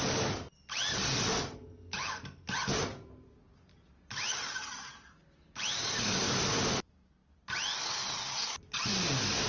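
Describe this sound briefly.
Restored Hitachi electric screwdriver drill driving screws into a wooden block.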